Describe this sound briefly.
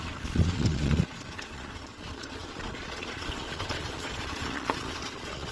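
Wind buffeting the microphone outdoors.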